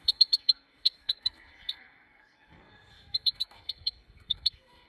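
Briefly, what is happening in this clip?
Himalayan (grey-crowned) goldfinch giving its short, sharp "pit-pit" calls in quick clusters of two to five, repeated all through. These are the female's calls, used to stimulate male goldfinches.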